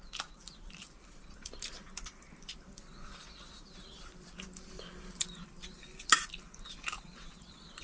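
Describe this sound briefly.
Someone eating, chewing and crunching close up, with many sharp irregular clicks.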